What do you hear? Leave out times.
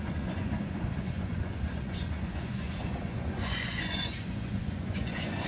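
Freight cars of a mixed freight train rolling past: a steady low rumble of steel wheels on rail.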